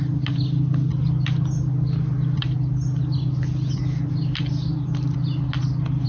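Wooden kendama clacking: several sharp clicks about a second apart as the ball is caught and tapped on the wooden cups, over a steady low hum, with faint bird chirps behind.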